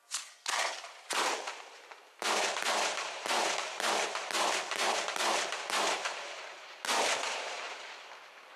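Daytime fireworks salute: aerial shells bursting overhead with loud bangs, each with a rolling echo. Three spaced bangs come first, then a rapid run of about a dozen, roughly two a second. After the last bang, some six and a half seconds in, the echo fades away.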